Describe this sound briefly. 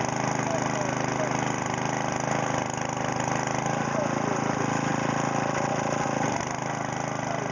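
Husqvarna DRT900E rear-tine tiller running under load as its tines dig through sod and soil. The engine runs steadily.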